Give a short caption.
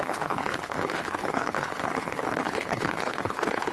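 Steady rain pattering throughout.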